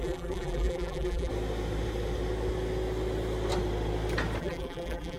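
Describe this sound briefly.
Bobcat T300 compact track loader's diesel engine running steadily while its forks set a log onto a trailer.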